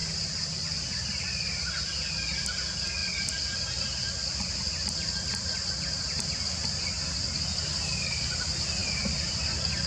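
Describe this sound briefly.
Steady high-pitched insect chorus in the forest canopy.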